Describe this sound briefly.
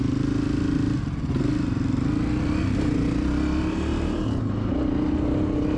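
Honda CRF250F's single-cylinder four-stroke engine running while the bike is ridden, its engine speed dropping and climbing again several times with throttle and gear changes.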